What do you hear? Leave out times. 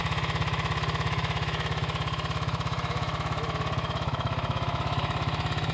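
Old motorcycle engine idling with an even, pulsing beat.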